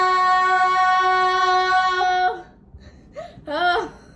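A girl's voice holding one long sung note, steady in pitch, that cuts off about two and a half seconds in. Near the end comes a short vocal sound that rises and falls in pitch.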